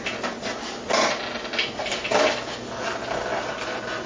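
Plastic clicks and knocks from a 2003 Chevrolet Suburban instrument cluster as its clear plastic lens and face piece are worked free and lifted off. There is a sharp snap about a second in, the loudest sound, and a second knock a little over a second later, with a few light clicks between.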